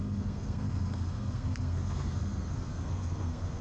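Mercedes-Benz O500R coach's rear-mounted diesel engine idling with a steady low hum. A single sharp click comes about two seconds in.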